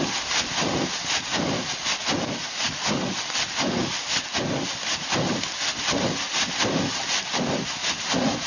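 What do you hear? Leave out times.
Plastic-bag bellows of a small charcoal forge being pumped by hand with two sticks.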